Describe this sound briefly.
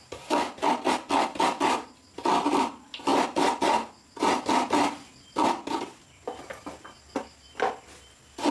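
Halved coconut scraped against a serrated coconut-grater blade, shredding the meat.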